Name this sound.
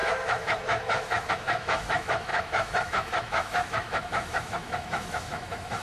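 steam locomotive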